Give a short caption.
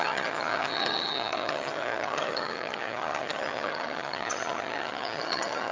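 Youth basketball game on an indoor court: a basketball bouncing on the floor and short high squeaks, over a steady chatter of many voices in a large hall.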